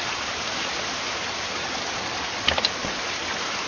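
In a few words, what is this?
stream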